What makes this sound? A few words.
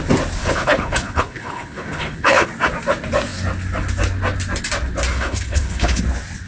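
dog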